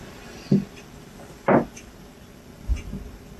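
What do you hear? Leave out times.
Small dice knocking and clicking on a tabletop as they are picked up, set down and moved into a row by hand: separate light taps at uneven intervals.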